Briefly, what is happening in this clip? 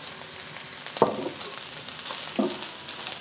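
Rice frying in a hot steel wok, sizzling as a steel spatula scrapes and taps against the pan, stirring and breaking up the grains.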